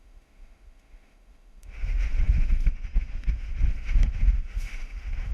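Black Labrador running through snow, heard from a camera strapped to its vest: uneven thudding footfalls and jostling with wind buffeting the microphone, starting loudly about one and a half seconds in.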